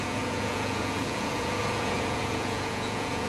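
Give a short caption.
Aluminium chip recycling plant machinery running: a steady mechanical drone with a constant hum.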